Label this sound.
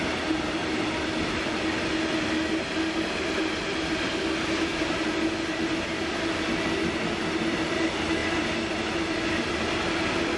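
freight train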